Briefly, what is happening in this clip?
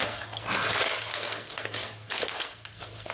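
Packing material crinkling and rustling in fits and starts as hands rummage through a shipping box of movies.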